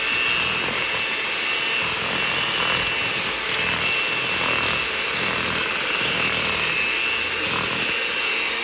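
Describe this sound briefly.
Electric hand mixer running steadily with a high whine, its beaters churning through a thick cream cheese and whipped-topping pie filling in a plastic bowl.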